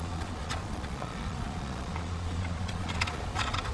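Light clicks and scrapes of a hand screwdriver and screw as a small dash speaker is fastened in place, with a cluster of clicks about three seconds in, over a steady low hum.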